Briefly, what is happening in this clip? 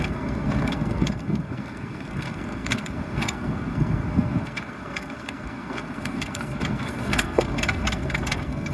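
A car's engine and tyre rumble heard from inside the cabin while it rolls slowly.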